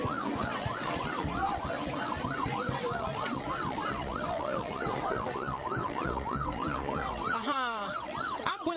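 Ambulance siren sounding a yelp, its pitch sweeping up and down about three times a second, then switching to a much faster warble near the end.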